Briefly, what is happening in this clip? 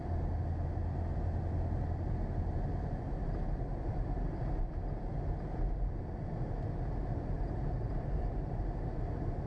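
Cab noise of a 1989 Chevrolet C/K 1500 pickup on the move: its 5.7-litre V8 and the road give a steady low rumble.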